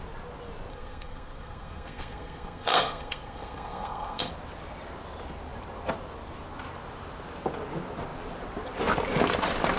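Old clay roof tiles being lifted off a roof by hand: a loud sharp clack of tile on tile about two and a half seconds in, a second clack a moment later, a few fainter knocks, then a spell of scraping and clattering near the end as more tiles are shifted.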